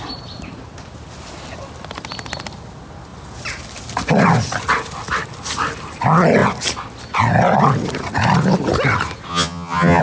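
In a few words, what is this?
dog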